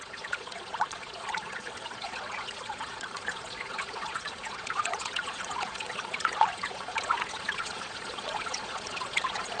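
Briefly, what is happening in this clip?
Water trickling and bubbling like a small stream, fairly faint, with many small bubbling plinks.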